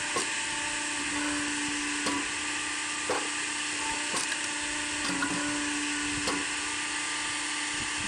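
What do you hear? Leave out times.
Firewood processor running steadily with a constant hum.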